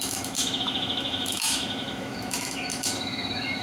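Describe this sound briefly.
Many small birds chirping and singing throughout, over a steady low hum. A few sharp clicks stand out.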